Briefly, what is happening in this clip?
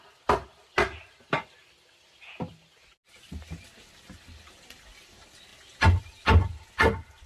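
Hammer blows on wooden joinery, knocking timber rails into mortise-and-tenon joints.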